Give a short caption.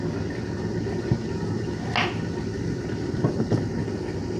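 Kitchen knife cutting raw potato on a wooden cutting board.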